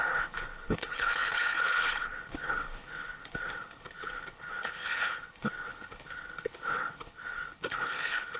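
Fast, rhythmic breathing of a paintball player close to the mic, about two breaths a second, inside the face mask. A quick volley of three or four sharp paintball pops about one and a half seconds in, and single pops past the middle and near the end.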